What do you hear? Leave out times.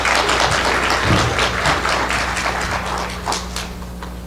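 Audience applauding.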